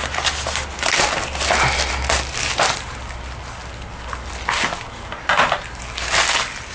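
Plastic shrink wrap crinkling and tearing as it is peeled off a Blu-ray case, in irregular crackles with a few sharper snaps.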